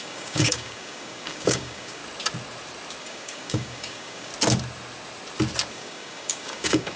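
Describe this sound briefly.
Marten calling.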